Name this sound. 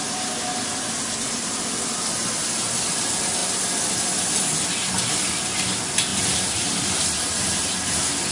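water tap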